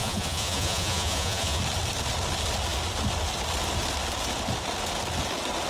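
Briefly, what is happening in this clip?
Heavy rain on a car's roof and windshield, heard from inside the cabin while driving, with a steady low road and engine rumble and tyres hissing on a wet road.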